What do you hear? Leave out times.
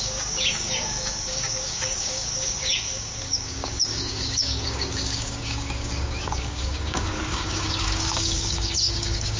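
Outdoor ambience of birds and insects.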